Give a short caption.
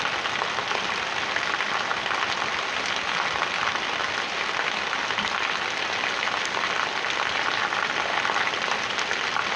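A stream of rainwater pouring from above and splashing steadily onto stone paving, amid falling rain.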